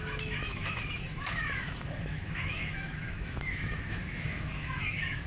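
Small birds chirping over and over, short quick calls, with a few faint clicks and a low steady hum underneath.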